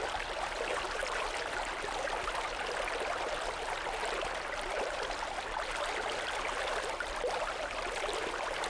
pure running water in a little river (center portugal)
Tallinn, Estonia, 10 October, 17:00